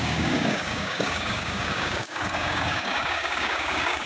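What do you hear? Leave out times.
Sonalika DI-50 RX tractor's diesel engine running steadily under load as the tractor pulls up out of a flooded field and drives past close by.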